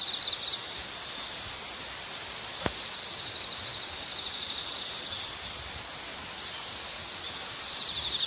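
Steady chorus of insects in the grass, a high-pitched shrill, with a faster pulsing trill near the start and again near the end. A single faint click about two and a half seconds in.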